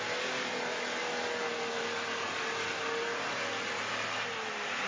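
A 4x4 SUV's engine running steadily under load, its pitch wavering slightly as it crawls up a steep, muddy bank.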